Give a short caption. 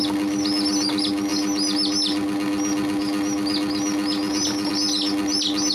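A few baby chicks peeping almost nonstop: rapid high chirps that each fall in pitch, over a steady low hum.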